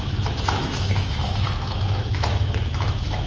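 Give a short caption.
Himalayan marmot chewing jackfruit: rapid, irregular clicking and smacking of its mouth and teeth, over a steady low hum.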